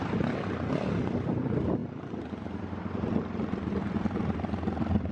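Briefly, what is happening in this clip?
Honda Today motorcycle with its engine built up to 370 cc, revving up and down as it is ridden along the street.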